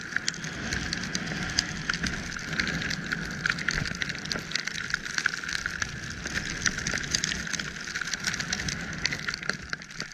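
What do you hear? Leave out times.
Skis running through deep powder snow.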